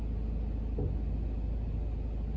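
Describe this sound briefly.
Toyota HiAce minibus's diesel engine and road noise heard from inside the cabin while under way.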